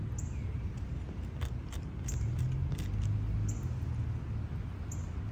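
A cat chewing grass blades, with a quick run of faint crunching clicks about one and a half to two and a half seconds in. A short high chirp repeats about every second and a half over a steady low rumble.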